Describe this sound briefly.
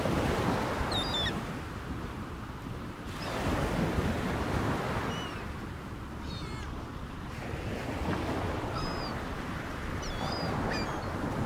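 Ocean waves washing onto a shore.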